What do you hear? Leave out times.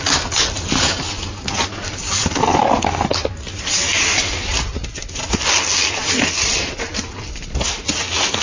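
A cardboard mail parcel being torn open by hand: packing tape peeled and cardboard ripped in irregular rips and scrapes.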